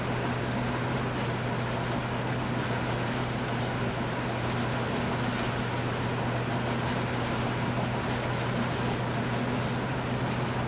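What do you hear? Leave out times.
Car driving along at a steady speed: continuous engine and tyre noise with a steady low drone, heard from inside the cabin.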